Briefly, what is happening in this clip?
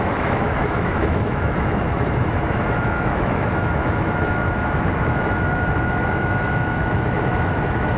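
Kintetsu 1810 series electric motor car running at speed, heard from inside the car: a steady traction motor and gear whine over wheel and track rumble.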